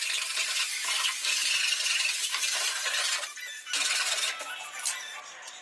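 Handsaw cutting through a pallet board: a loud, steady rasping that stops about three seconds in. Quieter handling noise follows, with one sharp tap about four and a half seconds in.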